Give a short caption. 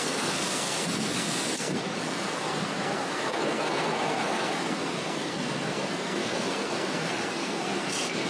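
Low gantry palletizer for cartons running: a steady mechanical whir as the gantry and its suction-cup gripper head move.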